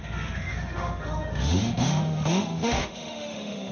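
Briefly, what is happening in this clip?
Chevrolet Corvette V8 engines revving as the cars drive past.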